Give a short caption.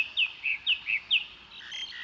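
Songbirds chirping: a couple of quick runs of short falling notes.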